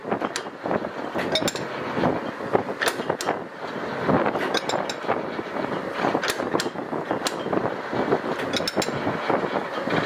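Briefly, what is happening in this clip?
Metal lathe running, its four-jaw chuck spinning a tractor top link against a hand-held tool pressed into the ball-end eye, with irregular metallic clatter and knocks throughout.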